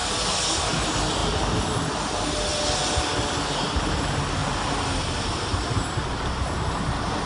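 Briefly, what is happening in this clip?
West Midlands Railway Class 172 diesel multiple unit passing close by as it runs into the station: engine drone and wheels on the rails making a loud, steady noise.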